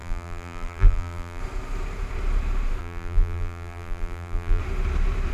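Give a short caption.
Kawasaki KLR 650's single-cylinder engine running steadily while riding, with wind rumble on the helmet microphone.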